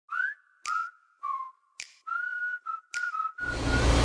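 A short whistled tune of a few held and gliding notes, broken by three sharp clicks about a second apart. Just before the end a steady low background noise cuts in, louder than the whistling.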